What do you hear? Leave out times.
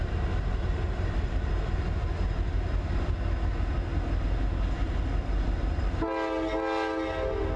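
Norfolk Southern diesel locomotives, a GE D9-44CW leading an EMD SD70M-2, hauling loaded coal cars past with a steady low rumble.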